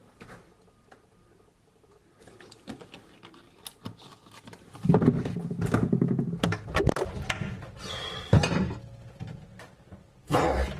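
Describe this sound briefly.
Kitchen rummaging: fridge and cupboard doors opening and closing, with scattered knocks and thunks of things being handled, in clusters separated by quieter pauses.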